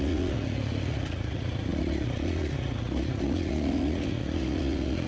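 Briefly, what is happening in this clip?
Husqvarna 501 enduro motorcycle's single-cylinder four-stroke engine running under load, its note rising and falling over and over as the throttle is opened and eased off.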